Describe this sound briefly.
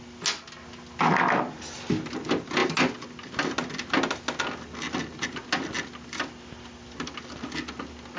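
Metal drive bay of a desktop PC case being unscrewed and tugged at.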